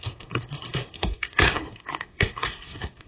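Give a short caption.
Die-cut cardboard pieces being popped out of a printed punch-out sheet by hand.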